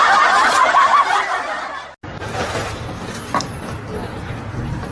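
A burst of people laughing that fades out over about two seconds and stops abruptly. After it comes a low background with one sharp click at about three and a half seconds.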